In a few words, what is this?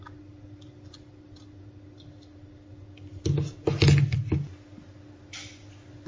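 motor handling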